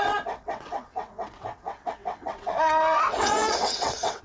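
Chicken clucking and squawking: a short call at the start and a louder run of calls about three seconds in, with faint clicks between.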